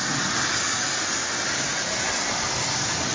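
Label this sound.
steam locomotive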